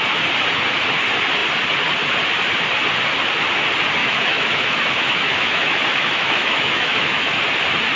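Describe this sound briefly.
Heavy rain pouring down on leaves and ground: a loud, steady, dense hiss that never lets up.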